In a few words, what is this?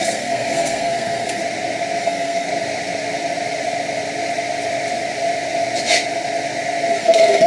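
drill press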